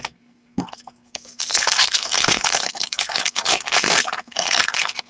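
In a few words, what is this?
card pack wrapper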